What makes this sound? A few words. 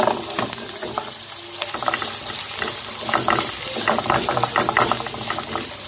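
frying pan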